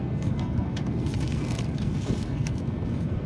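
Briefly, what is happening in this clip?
Steady low rumble of an airliner cabin in flight: engine and airflow noise, even and unbroken.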